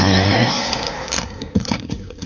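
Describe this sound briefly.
Packaging crinkling and tearing as a mystery figure is unwrapped, with rustles and clicks throughout.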